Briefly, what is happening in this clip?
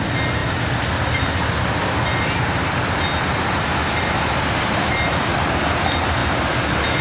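Amtrak GE Genesis diesel-electric locomotives of the California Zephyr running, a loud, steady engine sound.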